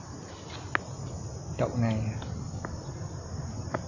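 A steady high-pitched insect chorus, with a single sharp click about a second in.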